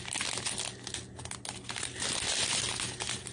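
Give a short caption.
Bags of diamond-painting drills crinkling as they are handled and sorted through, in a quick irregular series of rustles and crackles over a faint steady hum.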